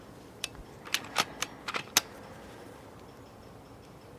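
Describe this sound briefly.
Side-lever action of an FX Impact MK2 PCP air rifle being worked.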